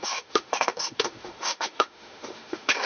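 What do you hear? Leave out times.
Hands setting porcelain floor tiles and pushing plastic tile spacers into the joints.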